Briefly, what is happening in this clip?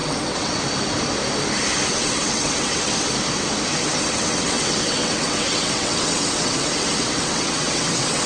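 Steady airy hiss of a running fan, unbroken and even in level, with no distinct clicks or knocks.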